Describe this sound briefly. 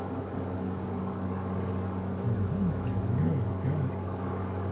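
An engine drones steadily at a low, even pitch.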